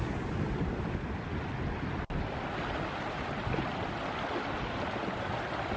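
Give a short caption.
Fast-flowing river water rushing steadily, with wind buffeting the microphone.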